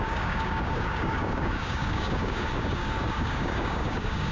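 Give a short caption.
Wind rushing over a bike-mounted camera's microphone at racing speed, mixed with road-bike tyre noise on asphalt, with a thin steady tone over it.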